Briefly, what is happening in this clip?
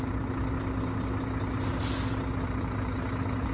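Semi-truck tractor unit's diesel engine idling steadily, with several short, sharp hisses of compressed air from its air brake system in the first part.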